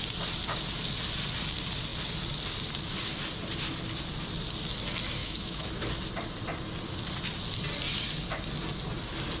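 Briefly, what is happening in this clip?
Food sizzling in a hot frying pan.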